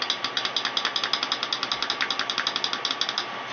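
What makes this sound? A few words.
computer clicks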